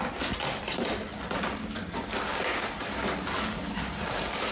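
Cardboard carton of frozen sliders being torn open and handled by hand: scattered rustles, rips and light taps at uneven intervals.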